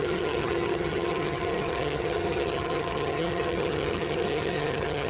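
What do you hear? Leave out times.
Industrial 4-axis CNC wood router running: its spindle gives a steady whine of several held tones over a low rumble. A few short gliding whines come and go as the axis drives swing and reposition the head.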